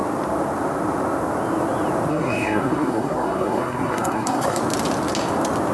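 Steady low background rumble. Over it a bird calls about one and a half seconds in: two faint arched notes, then a louder falling note. A short run of faint high ticks follows near the end.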